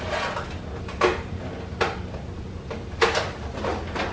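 A cornbread packaging container being pried at by hand, giving a few sharp clicks and cracks about a second apart as its lid resists opening.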